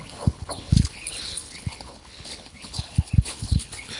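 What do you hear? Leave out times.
Irregular low thumps and scuffing from a goat's hooves and a person's footsteps as the goat is led out of a shed on a leash.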